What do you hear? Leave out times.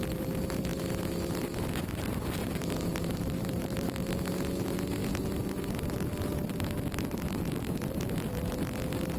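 A 2007 KTM 990 Super Duke's V-twin engine through an Akrapovič exhaust, pulling hard at track pace, its pitch climbing through long pulls and dropping at each gear change. Heavy wind rush on the microphone runs under it.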